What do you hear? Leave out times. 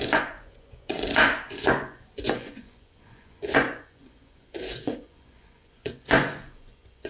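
Kitchen knife slicing red onions on a wooden cutting board.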